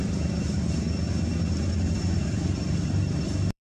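Steady low engine-like rumble, as of a motor vehicle running, that cuts off abruptly near the end.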